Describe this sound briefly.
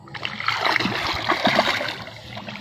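A hooked patin catfish of about 13 kg thrashing at the water's surface as it is played close to the bank.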